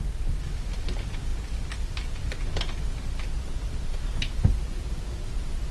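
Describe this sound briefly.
Hand screwdriver driving the last small screws into an airsoft gearbox shell: scattered light clicks and ticks of the metal tool, screws and parts being handled, over a low steady hum.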